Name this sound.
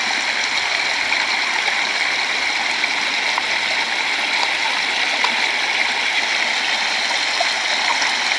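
stream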